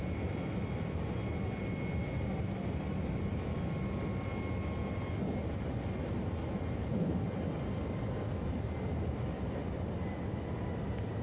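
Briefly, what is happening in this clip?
Running sound from inside a Meitetsu 3150 series electric train: a steady rumble of wheels on rail, with several motor whines falling slowly in pitch as the train slows.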